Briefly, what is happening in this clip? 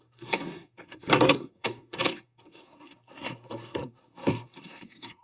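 Rubbing, scraping and knocking of a 7-inch picture tube against a wooden TV cabinet as the tube is twisted free of its melted, sticky gasket and lifted out.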